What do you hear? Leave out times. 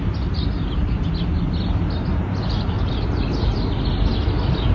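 Outdoor ambience: a steady low rumble with many short, high bird chirps scattered throughout.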